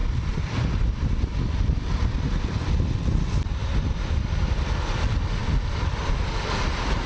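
A motorcycle riding at road speed: steady wind rumble on the microphone over engine and road noise.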